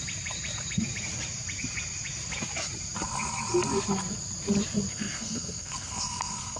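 Steady high-pitched chorus of insects droning, with faint scattered clicks and soft rustles.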